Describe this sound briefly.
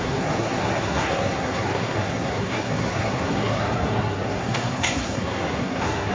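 Assembly-line machinery on a truck engine line: a steady din of conveyors and overhead carriers.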